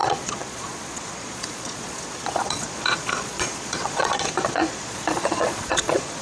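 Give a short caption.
Plastic packaging rustling and dishes clinking as food is handled at a table, in short scattered crackles and clicks.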